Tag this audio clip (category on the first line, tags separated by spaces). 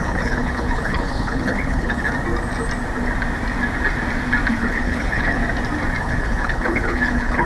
Soundscapes > Nature
field-recording modified-soundscape sound-installation weather-data